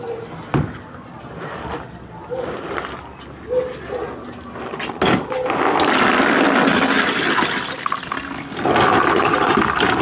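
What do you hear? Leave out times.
Soaking water poured off black beans from a plastic bowl.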